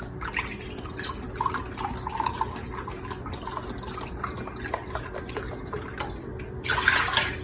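Chicken stock pouring in a thin stream from a carton into a glass measuring cup, trickling and dripping. About six and a half seconds in, the cup is tipped into the pan with a short splash of liquid.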